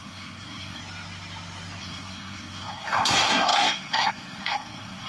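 Case backhoe loader's diesel engine running steadily while the backhoe arm works. About three seconds in comes a loud rushing burst lasting under a second, followed by two shorter, fainter ones.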